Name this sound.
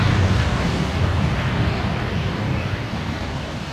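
water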